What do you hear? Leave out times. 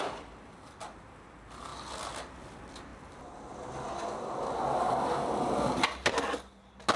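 Skateboard wheels rolling over stone paving.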